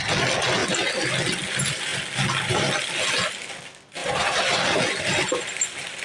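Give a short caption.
Black plastic bin bag rustling and crinkling in repeated bouts as it is handled, with jewellery clinking as it is tipped out of the bag onto the table.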